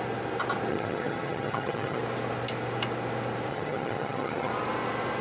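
A few light clicks from a hand on a laptop's base as it is switched on, the sharpest about two and a half seconds in, over a steady low hum.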